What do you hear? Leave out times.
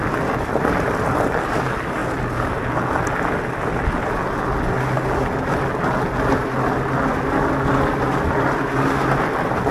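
Mountain-bike tyres rolling over coarse gravel: a steady crunching rush.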